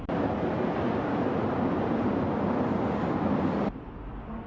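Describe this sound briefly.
Street traffic noise.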